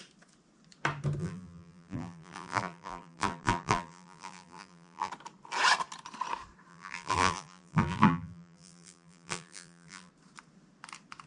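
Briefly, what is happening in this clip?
Slime being worked by hand: an irregular run of wet clicks, pops and crackles, with a few louder soft thuds.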